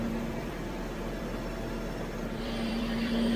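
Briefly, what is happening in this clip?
Liebherr LTM 1230-5.1 mobile crane running steadily with its engine and hydraulics driving the ballast cylinders during automatic counterweight handling.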